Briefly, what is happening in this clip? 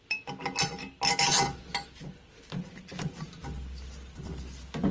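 Steel parts clinking and tapping against a cast-iron small-block Chevy cylinder head as a hardened exhaust valve seat is set in place and a steel pilot rod is worked into the valve guide, in irregular sharp clicks.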